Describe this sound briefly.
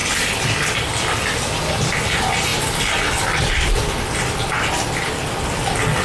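Heavy rain falling: a steady hiss with irregular drips and splashes on top.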